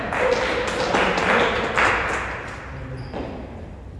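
Real tennis rally: a series of sharp knocks from the ball on rackets and on the court's walls and floor, each echoing in the large enclosed court, the loudest about two seconds in.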